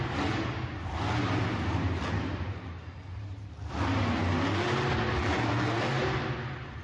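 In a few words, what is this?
monster truck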